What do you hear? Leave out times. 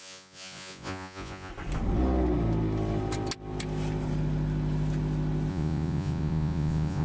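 Mazda MX-5 (ND Roadster) four-cylinder engine being started, heard from inside the cabin: a few clicks.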